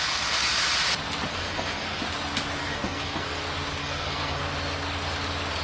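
Steady background noise with a low hum and a few faint ticks. The hiss drops suddenly about half a second in.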